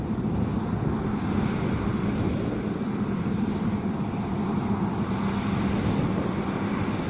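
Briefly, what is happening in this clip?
Claas Lexion 670 Terra Trac combine harvester at work harvesting oats: a steady drone of engine and threshing machinery.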